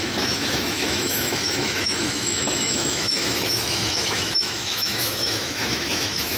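Goods wagons of the Super Parcel Express rolling past close by: a steady clatter of wheels, with clacks over the rail joints and short high-pitched wheel squeals coming again and again.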